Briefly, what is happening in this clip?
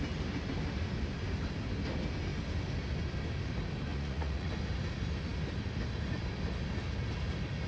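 Covered hopper cars of a freight train rolling past: a steady low rumble of steel wheels on the rails.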